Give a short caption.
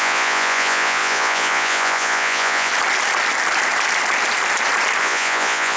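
Crowd applauding.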